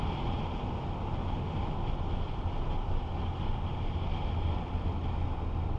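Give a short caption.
Motorcycle being ridden through city traffic: steady engine and road noise with a heavy low rumble.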